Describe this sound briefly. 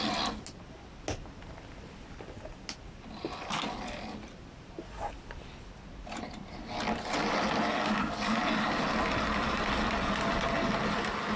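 Small electric motor of an OO gauge model Class 06 diesel shunter running.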